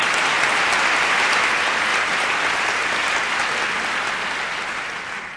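Large theatre audience applauding, the clapping dying away just before the end.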